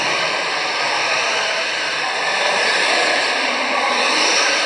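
Several 1:10 electric RC touring cars racing on a carpet track: a steady whine and hiss of their motors and tyres, growing a little louder about three to four seconds in as a car passes close.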